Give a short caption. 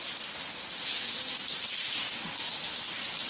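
Rain falling steadily: an even hiss of drops.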